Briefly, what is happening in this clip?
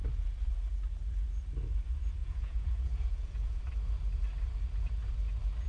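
Wind buffeting the microphone.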